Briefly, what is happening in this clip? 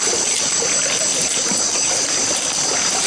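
A shallow stream trickling over rocks, under a steady high insect trill.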